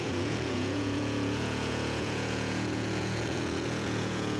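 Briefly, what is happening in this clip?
Supercharged pulling-truck engines at full throttle under the load of a pulling sled.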